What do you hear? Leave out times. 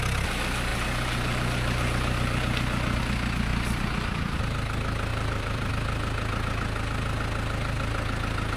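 Diesel engine of a blue farm tractor with a front-end loader, running steadily as it drives up. It is a low drone, and the engine note shifts abruptly a few times.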